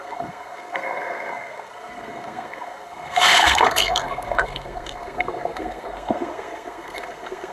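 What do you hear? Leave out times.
Muffled underwater gurgling and sloshing picked up by a camera held beneath the surface.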